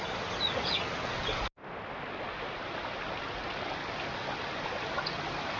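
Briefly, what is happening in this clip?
Heavy rain falling steadily, a dense even hiss.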